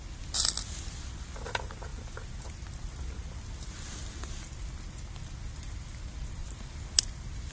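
Small fire of damp twigs burning in a homemade tin-can wood gas stove: faint sizzling with a few sharp crackles, a short burst about half a second in and a single sharp crack near the end. Low steady rumble of wind on the microphone underneath.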